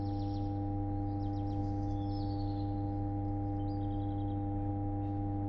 Sound effects > Other mechanisms, engines, machines
250607 05h10ish Electrical clauset Albi arret Strasbourg
Subject : Sound of the electricla clauset in Albi near the Strasburg stop. Date YMD : 2025 06 07 (Saturday). Early morning. Time = Location : Albi 81000 Taarn Occitanie France. Hardware : Tascam FR-AV2, Rode NT5 with WS8 windshield. Had a pouch with the recorder, cables up my sleeve and mic in hand. Weather : Grey sky. Little to no wind, comfy temperature. Processing : Trimmed in Audacity. Other edits like filter, denoise etc… In the sound’s metadata. Notes : An early morning sound exploration trip. I heard a traffic light button a few days earlier and wanted to record it in a calmer environment.
2025, 81000, Albi, buzz, buzzing, City, Early, Early-morning, electric, electrical, France, FR-AV2, hand-held, handheld, hum, Mono, morning, NT5, Occitanie, Outdoor, Rode, Saturday, Single-mic-mono, Tarn, Tascam, Urbain, Wind-cover, WS8